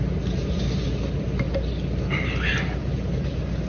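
Steady low mechanical drone of running floor-prep equipment: a motor humming evenly with a noisy hiss over it.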